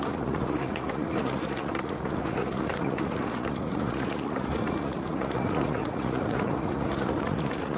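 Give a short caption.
Wind buffeting the microphone of a camera on a moving mountain bike: a loud, steady rushing noise, with scattered small clicks and rattles from the bike over rough ground.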